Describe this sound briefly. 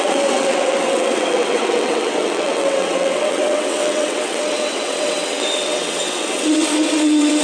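Electric metro train running alongside the platform and slowing.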